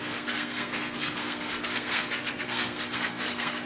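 Paintbrush brushing paint onto upholstery fabric: quick, repeated scratchy back-and-forth strokes, about four or five a second, faint.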